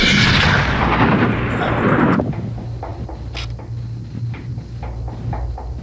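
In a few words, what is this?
rifle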